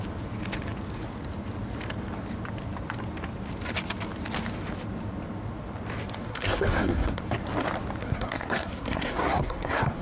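Foil tape pulled off its roll and pressed and rubbed down along a joint on foil-faced fiber glass duct board, a run of crinkling, scraping strokes. The strokes come in over the last four seconds after a quieter start with a few faint clicks.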